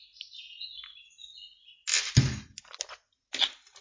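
Small handling noises of card decks on a wooden table: a few faint high chirps and rustles at first, then a soft thump about two seconds in, followed by a couple of light clicks.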